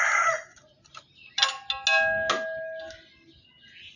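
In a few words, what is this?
rooster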